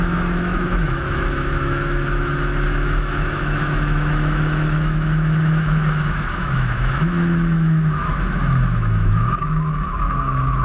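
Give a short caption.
Spec Racer Ford engine at race pace, heard from the car.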